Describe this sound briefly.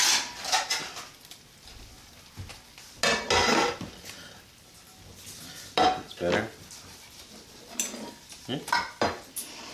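Carving knife and fork scraping and clinking against a serving platter while a whole roast chicken is carved, in several irregular bursts of clatter.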